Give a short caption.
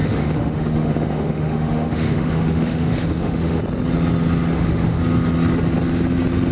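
Engines of lifted four-wheel-drive mud trucks running steadily as they drive through mud and water.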